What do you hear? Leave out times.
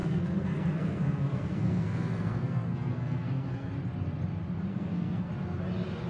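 A field of banger racing cars' engines running hard around the oval, several engine notes rising and falling over one another as cars accelerate and lift off.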